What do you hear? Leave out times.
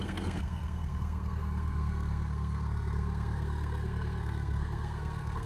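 Komatsu D20P bulldozer's diesel engine running steadily, a continuous low engine sound.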